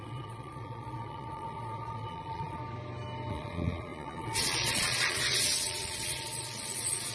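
A steady low machine hum, then about halfway through a compressed-air blow gun starts up with a loud, steady hiss, blasting coolant off a freshly milled metal mould plate on the CNC mill's table.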